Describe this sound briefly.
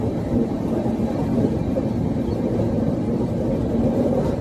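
Passenger train running at speed, heard from aboard the coach: a steady deep rumble of wheels on rails, with a few sharp clicks scattered through it.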